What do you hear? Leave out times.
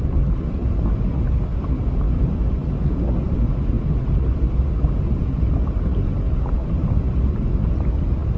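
Underwater ambience: a steady, deep, muffled rumble of water with faint scattered ticks and crackles above it.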